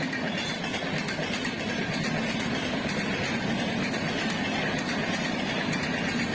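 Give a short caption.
Express passenger train hauled by a WAP-7 electric locomotive passing close at speed: the rush and clatter of coach wheels on the rails.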